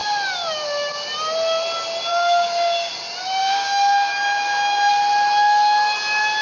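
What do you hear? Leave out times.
Twin electric ducted fans of a Freewing Su-35 RC jet (five-blade rotors on 2600kv motors at 6S) screeching in flight, a high whine with a stack of overtones.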